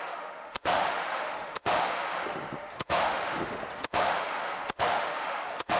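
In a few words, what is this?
rifle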